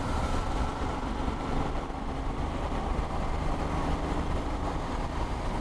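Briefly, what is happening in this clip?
Royal Enfield Himalayan BS6's 411 cc single-cylinder engine running at road speed, mixed with steady wind rush and surrounding traffic.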